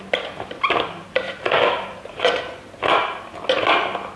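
Plastic hydrostatic valve being twisted out of a pool main drain housing with a valve removal tool: a series of short squeaks and clicks from the turning plastic threads, about two a second.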